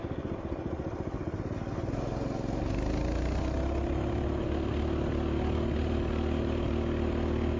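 Mini bike's small engine running under way. It is low and uneven at first, then revs up about three seconds in and holds a steady higher pitch.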